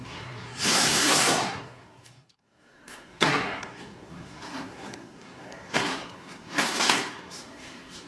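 A cordless drill drives a screw into the aluminium deck for about a second near the start. Later come several sudden knocks and scrapes as the aluminium side panel is handled against the deck frame.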